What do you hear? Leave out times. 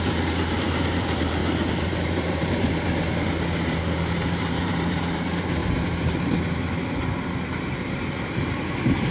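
Kubota rice combine harvester working through standing rice, its engine running at a steady working speed with a constant low drone.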